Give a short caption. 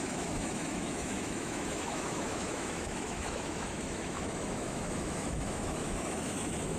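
Sea waves breaking and washing over a rocky shore, a steady rushing noise.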